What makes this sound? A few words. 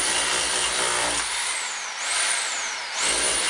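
rotary hammer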